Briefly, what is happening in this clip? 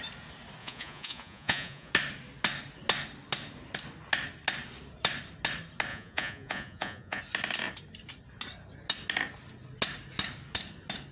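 Hand hammer striking iron held in tongs on an anvil, a blacksmith forging a tool.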